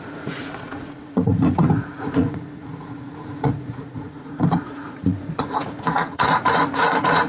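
Water pump pliers working the threaded retaining ring on a mixer tap's cartridge: scattered clicks and scrapes of the tool on the fitting, then a quick run of clicks and rattles near the end as the loosened ring is turned by hand.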